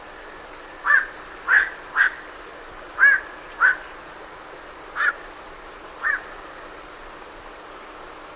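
Black-crowned night herons calling as they leave their roost: seven short, loud calls spread over about five seconds, over a steady hiss of lake swell.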